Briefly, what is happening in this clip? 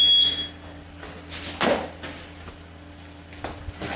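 Workout timer beeping a start countdown.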